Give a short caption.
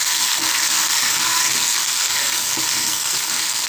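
Chopped onions, green chillies and curry leaves sizzling steadily in hot oil in a pan while a slotted spatula stirs them, with small scraping clicks of the spatula against the pan.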